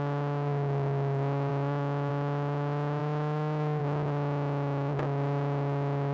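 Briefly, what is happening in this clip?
Dodge Viper RT/10's 8.0-litre V10 engine under way on track, heard from inside the cabin.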